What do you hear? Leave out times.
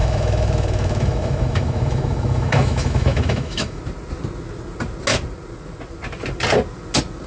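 Spin-dryer motor of a compact twin-tub portable washing machine running with a steady hum.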